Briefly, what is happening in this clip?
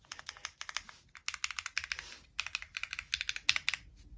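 Typing on a Tofu60 2.0 mechanical keyboard with Akko V3 Cream Pro switches, ABS keycaps and a carbon fibre plate, with no foam inside: a fast, loud clatter of keystrokes.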